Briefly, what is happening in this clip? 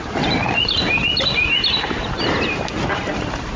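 A cow chewing green beans close up: faint, irregular crunching clicks of munching.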